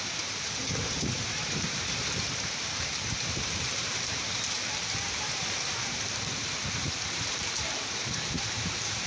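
Heavy rain pouring steadily in a windstorm, with gusts of wind rumbling on the microphone and a few sharp, close drop impacts.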